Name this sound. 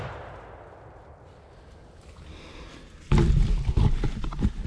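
rifle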